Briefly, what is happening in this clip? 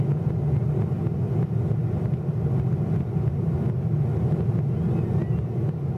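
Steady low drone inside the cabin of a Boeing 777-300ER in the climb near cruise altitude, from its GE90-115B engines and the rush of air past the fuselage.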